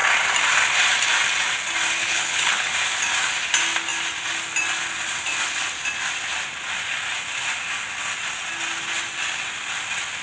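Shredded chicken breast frying in a dark pan: a faint, steady sizzle that grows slightly fainter, with a few light spatula stirs.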